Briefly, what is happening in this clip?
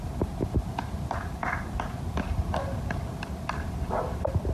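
Footsteps of a person and a dog on grass and dry leaf litter.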